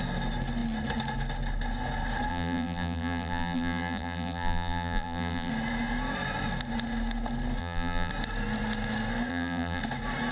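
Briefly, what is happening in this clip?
Off-road race buggy's engine running hard at speed, its pitch rising and falling again and again with the throttle, over steady noise from the ride.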